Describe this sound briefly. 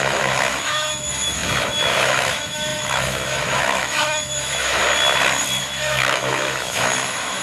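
Radio-controlled model helicopter flying aerobatics.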